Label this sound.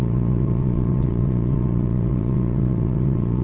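car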